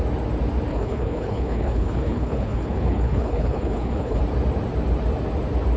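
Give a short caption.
Steady drone of ship's engine-room machinery, a constant low hum under an even noise.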